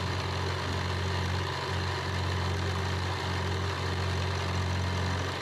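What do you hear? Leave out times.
Benchtop milling machine running, its spindle motor humming steadily while an end mill cuts the mounting boss of a cast boiler feed pump body.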